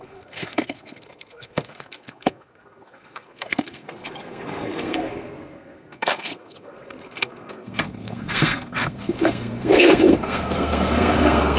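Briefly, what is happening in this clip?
Metal cover plate of an amplifier being unscrewed and taken off: scattered metallic clicks and clinks of screws, screwdriver and plate, pausing briefly.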